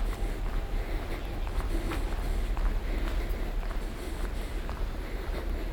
Carrer de lAlcalde Benjamí Cervera, Portbou, Girona, Spagna - PortBou Walk day1
Walking at PortBou on the trace of Walter Benjamin, September 28 2017 starting at 10 a.m. Bar Antonio, on the seaside, ramble, tunnel, out of tunnel, tunnel back, ramble, former Hotel Francia.
Portbou, Girona, Spain, 28 September, 10:00